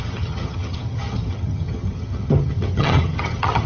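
A door being opened: a few sharp knocks and clicks of the latch and door, the loudest about three seconds in, after a quiet stretch.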